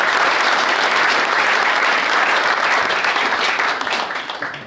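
Audience applauding, a dense steady clapping that dies away over the last second.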